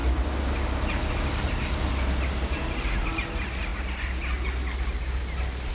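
Outdoor ambience of birds calling in short, scattered chirps over a low steady rumble.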